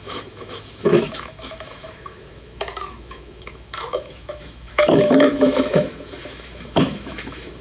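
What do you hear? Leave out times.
Objects handled on a stone kitchen countertop.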